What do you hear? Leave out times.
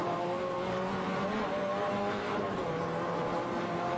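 Rally car engine revving hard under full acceleration, heard from inside the cabin: the pitch climbs through each gear and drops at every upshift, several times over.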